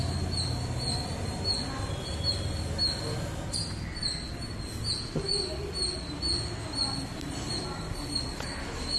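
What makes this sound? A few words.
chirping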